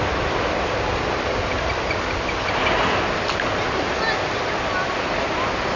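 Steady rush of flowing river water, with a few faint bird chirps and a single sharp click about three and a half seconds in.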